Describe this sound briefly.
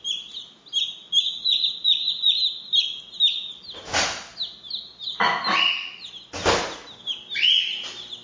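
A brooder full of Brahma chicks peeping: dense, rapid high chirps, many falling in pitch.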